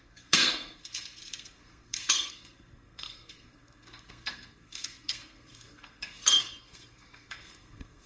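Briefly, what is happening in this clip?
Tools and steel leaves clanking as a truck leaf spring pack is taken apart at its centre.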